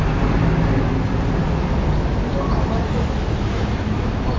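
Steady city street noise in the rain: a constant rush of traffic and wet-road noise, with faint voices underneath.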